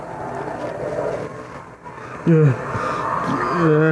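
A person's voice making two short grunts that fall in pitch, the first about two and a half seconds in and the second near the end, over faint background noise.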